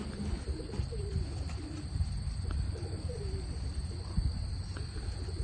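Homing pigeons cooing at their coop: a string of repeated low rising-and-falling coos, over a steady low rumble.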